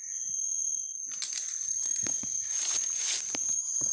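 Rustling and scattered sharp knocks of a person moving about in dry leaf litter and undergrowth, over a steady high-pitched insect trill.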